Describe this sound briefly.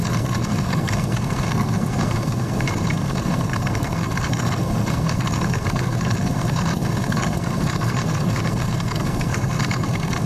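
Steady cabin noise inside a Boeing 777-300ER in its climb: the even hum of its GE90-115B turbofans mixed with airflow over the fuselage, deepest and strongest low down, with no changes.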